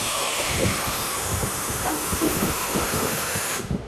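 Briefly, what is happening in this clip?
Injection moulding machine opening a 20-litre pail mould, with clunks, knocks and hissing.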